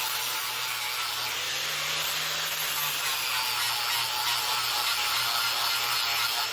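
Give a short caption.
Electric angle grinder with a flap disc grinding the edge of a steel flat bar, a steady loud grinding with the motor's whine rising and falling as pressure on the work changes, rounding off the bar's corner.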